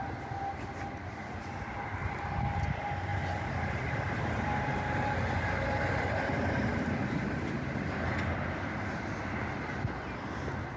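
Heavy truck diesel engine running steadily at idle: a continuous low rumble with a faint steady whine over it, a little louder in the middle. A single sharp click comes near the end.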